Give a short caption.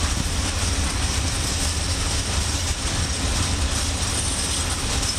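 Freight train hauled by a PKP Cargo ET41 two-section electric locomotive passing, hopper wagons rolling by with a steady low rumble of wheels on rails.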